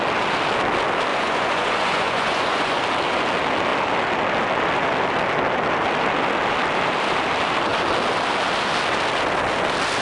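Steady, loud rush of wind buffeting the on-board camera's microphone as a tandem paraglider flies fast and low.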